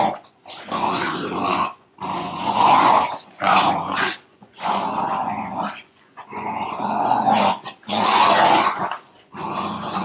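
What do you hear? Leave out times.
Dogs play-growling in a tug-of-war over a bicycle tire.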